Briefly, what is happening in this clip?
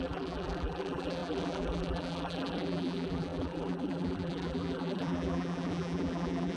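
Whitewater rapids rushing steadily around a kayak, with sharper splashes of water over the boat and camera now and then.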